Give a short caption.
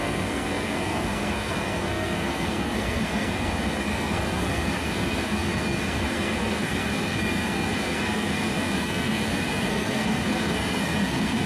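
ÖBB Railjet train hauled by a Taurus electric locomotive rolling through the station, its traction equipment whining in a set of steady tones that rise slightly in pitch as it picks up speed, over the rumble of wheels on the rails.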